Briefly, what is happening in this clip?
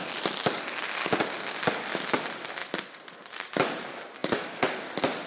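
Fireworks going off in a continuous barrage.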